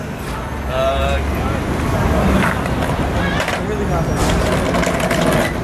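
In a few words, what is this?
skateboard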